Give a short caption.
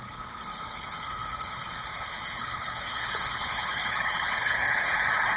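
HO-scale model commuter train running past on the track, its LokSound sound decoder playing a diesel locomotive engine sound over the rolling noise of the wheels. The sound swells and fades as the train comes near and moves away.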